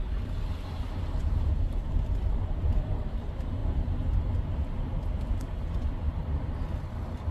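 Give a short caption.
Kia Soul driving, heard from inside the cabin.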